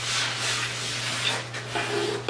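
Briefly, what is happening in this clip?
Paper towel rubbing and wiping across a wooden cutting board, an uneven scrubbing noise.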